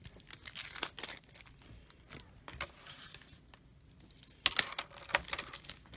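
Small plastic zip-lock bead bags crinkling as they are handled, in three bursts with a few sharp clicks.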